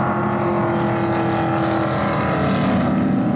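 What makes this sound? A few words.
race boat engine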